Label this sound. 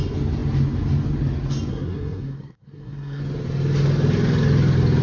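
engine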